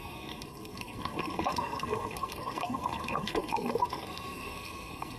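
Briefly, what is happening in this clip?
Underwater sound of a scuba diver breathing, heard through the water.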